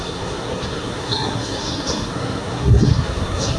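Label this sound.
birds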